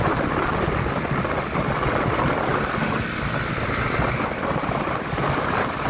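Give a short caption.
Riding noise from a Honda CB150X motorcycle under way: wind rushing over the microphone, swelling and easing, over the engine and road noise.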